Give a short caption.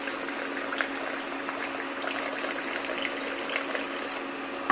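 Water poured in a steady stream into a glass mug holding a tea bag: a faint trickling and bubbling as the mug fills, over a steady low hum.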